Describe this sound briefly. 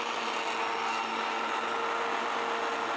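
Electric kitchen blender running steadily, blending yogurt, water and mint into lassi.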